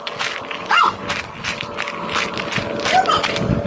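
Footsteps on gravel, with one short animal call about a second in and a fainter one near the end.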